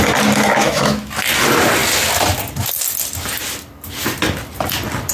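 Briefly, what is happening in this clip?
A hand scraper scraping hardened granite-composite flash off the edge of a fiberglass sink mold, in repeated strokes.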